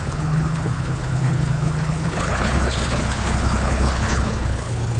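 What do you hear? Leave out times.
Backhoe engine running, its pitch rising and falling again and again as the bucket digs and lifts, with occasional knocks of the bucket and dirt.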